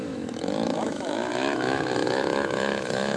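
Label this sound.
RC airplane engine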